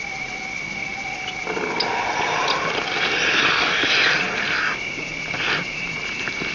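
Wet chewing and lip-smacking of a mouthful of grilled duck meat, loudest between about two and four and a half seconds in and again near the end. A steady high thin whine runs underneath.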